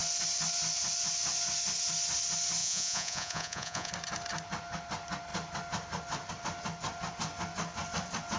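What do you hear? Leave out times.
C12 66 steam tank locomotive starting a train.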